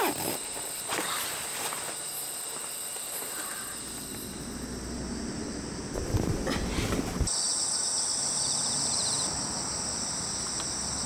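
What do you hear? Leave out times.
Insects chirring steadily outdoors in several unbroken high-pitched bands.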